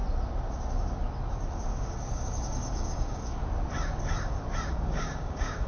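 A bird giving five short, harsh calls in quick succession, about half a second apart, preceded by a high trill, over a faint low background.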